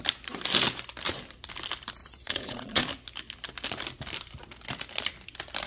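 Shiny plastic blind-bag toy pouch crinkling in irregular crackles as it is handled and pulled open at the top.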